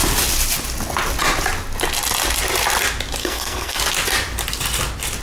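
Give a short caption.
Clear plastic shrink wrap being torn off sealed trading-card boxes and crumpled by hand: irregular crinkling and crackling, with a few sharper snaps.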